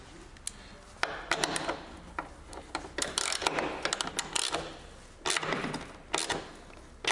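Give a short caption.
Hand work on jet pump mounting hardware: metal bolts and a hand tool clicking, knocking and scraping against the pump and hull in irregular clicks and rubbing sounds.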